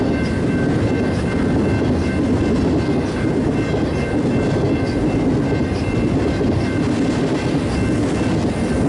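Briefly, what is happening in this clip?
Intermodal freight train cars rolling past, wheels clacking over the rail joints in a steady, unbroken rumble, with a faint steady high ringing from the wheels and rails.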